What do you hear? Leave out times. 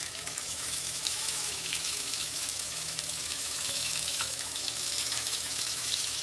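Masala-coated fish slices shallow-frying in oil on an iron dosa tawa, a steady crackling sizzle.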